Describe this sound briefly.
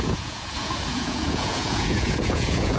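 Cars driving through a flooded ford: the water is pushed aside and thrown up in splashes and spray.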